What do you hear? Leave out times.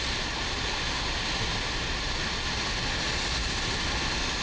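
Ocean surf breaking and washing over dark shoreline rocks.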